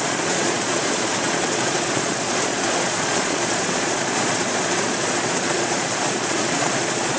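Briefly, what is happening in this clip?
Boeing B-17's Wright R-1820 Cyclone nine-cylinder radial engines running at idle, a steady unbroken drone.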